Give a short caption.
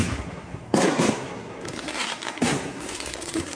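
Aerial firework shells bursting overhead.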